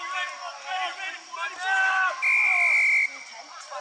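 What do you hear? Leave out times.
Spectators and players calling out indistinctly during a rugby match, with two short blasts of a referee's whistle.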